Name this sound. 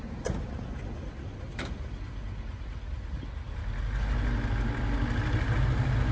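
diesel engine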